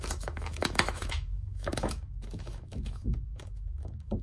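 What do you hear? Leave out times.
Clear plastic film wrap being torn open and pulled off a sushi box, crinkling and crackling in irregular bursts.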